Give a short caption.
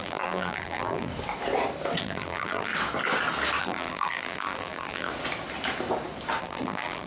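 A pit bull, German shepherd and chow chow mix dog eating raw food from a glass bowl: steady wet chewing and licking.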